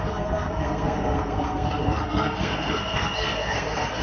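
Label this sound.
diesel locomotive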